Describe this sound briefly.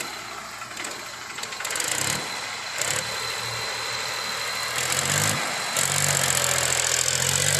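Powertrac 434 DS Plus tractor's diesel engine pulling a trailer loaded with sand through soft, rutted ground.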